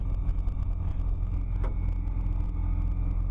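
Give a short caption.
Bristell ultralight's propeller engine running at low taxi power, heard from inside the cockpit as a steady low hum.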